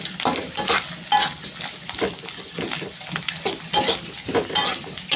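Dried anchovies sizzling as they fry in hot oil in a wok, with a spatula scraping and clacking against the pan at irregular moments as it stirs them. The fish are being fried until dry.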